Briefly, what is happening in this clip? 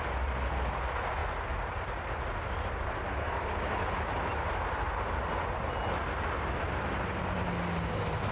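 Airbus A380 airliner's four jet engines running as it rolls along the runway after touchdown: a loud, steady, deep rumble under a jet hiss.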